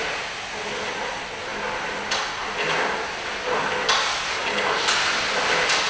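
Chain of heavy metal coil springs scraping and knocking as it shifts, over a steady hiss; from about two seconds in come several sharp knocks and scrapes.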